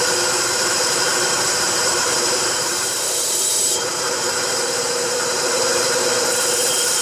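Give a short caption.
Benchtop bandsaw running steadily while cutting through the diecast metal frame of a 1:64 scale toy truck.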